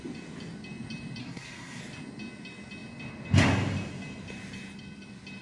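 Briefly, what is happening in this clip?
A slow-moving freight train of tank cars rumbling and clicking on the rails.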